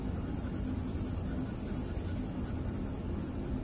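2B graphite pencil shading on paper, a soft steady scratching as a square of a value scale is filled in, over a faint steady hum.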